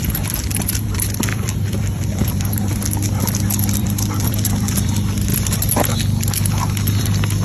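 A basset hound being walked on a leash over asphalt: many light, quick clicks and jingles from the harness and leash hardware and the steps, over a steady low hum.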